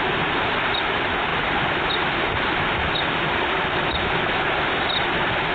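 Steady rush of a small river running past, with a faint high chirp repeating about once a second and a single sharp click about three and a half seconds in.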